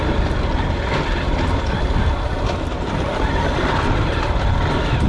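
Motorcycle engine running at low speed over a rough dirt and gravel road, with wind rumble on the microphone.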